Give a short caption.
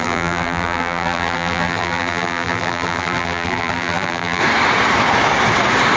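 Steady rushing noise of distant road traffic, growing slowly louder.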